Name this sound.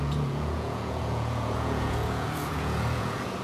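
vehicle engine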